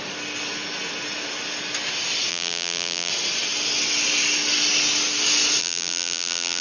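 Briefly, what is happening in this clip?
Oxy-fuel cutting torches on a CNC gantry flame-cutting machine hissing steadily as they cut through steel plate.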